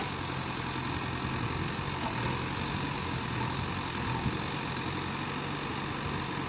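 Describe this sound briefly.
JCB 3DX backhoe loader's diesel engine running steadily while the backhoe digs and shifts soil.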